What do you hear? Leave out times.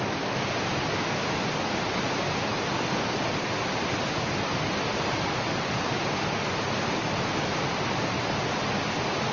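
Steady rush of a mountain stream tumbling over a small cascade, an even hiss of white water.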